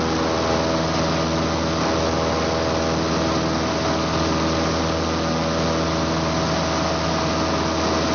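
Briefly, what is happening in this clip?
Light aircraft's piston engine and propeller running at a steady drone in flight, heard from inside the cockpit.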